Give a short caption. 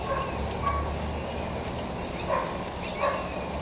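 A dog barking: about a dozen short barks, often in pairs, spaced irregularly, over a steady low rumble.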